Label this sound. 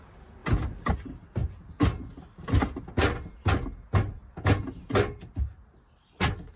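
lathe lowering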